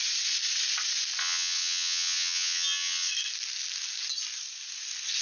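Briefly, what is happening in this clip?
Glass noodles, crab and vegetables sizzling in a hot wok, with a steady frying hiss as they are tossed. A metal spatula scrapes and clacks against the wok now and then.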